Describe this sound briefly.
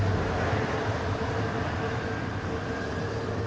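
Jet engines of a four-engine Airbus A340 running at taxi power: a steady whine over a low rumble as the airliner rolls past.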